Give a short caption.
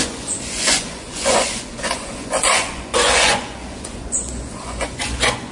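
Pointed steel trowel scraping and smoothing wet cement mortar along the top of a low concrete wall in its form, in many quick strokes with irregular gaps.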